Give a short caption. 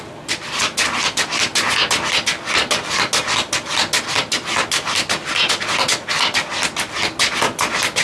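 A tarot deck being shuffled by hand.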